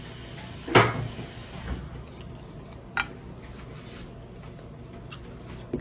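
Wooden chopsticks and tableware knocking on a ceramic plate: a louder knock about half a second in, then a sharp click a couple of seconds later as the chopsticks are laid down on the plate, with a few soft knocks after.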